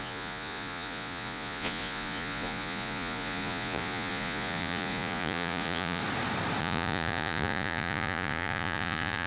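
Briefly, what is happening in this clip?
Open-air ambience with a few faint bird chirps and scattered small clicks. Later on a passing vehicle grows steadily louder.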